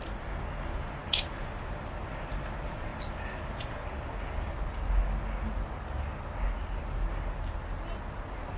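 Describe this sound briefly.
A train running past on steel rails.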